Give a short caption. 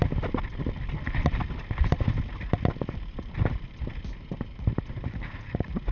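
Mountain bike descending a dirt trail at speed: tyres rumbling over dirt and roots, with the bike rattling and clattering irregularly over bumps, and wind buffeting the camera microphone.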